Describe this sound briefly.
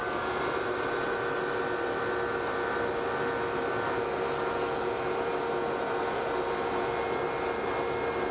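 Electric rack-railway train running, heard from inside the front of the train: a steady whine of motors and gearing held on a few tones over the rumble of the wheels on the track.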